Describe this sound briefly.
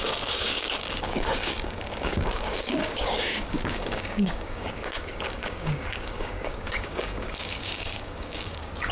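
Close-miked chewing and biting of crunchy fresh napa cabbage kimchi and rice, with repeated sharp crunches and mouth clicks.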